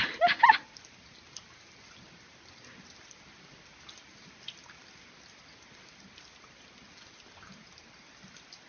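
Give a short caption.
Light rain.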